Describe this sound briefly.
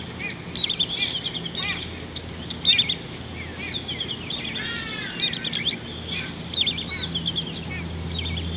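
Wild birds chirping and calling over and over in short high notes, with a few calls that sweep down in pitch.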